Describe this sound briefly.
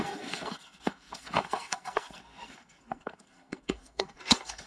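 Product packaging being opened and handled by hand.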